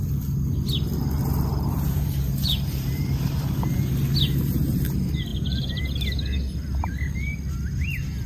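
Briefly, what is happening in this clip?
Outdoor ambience.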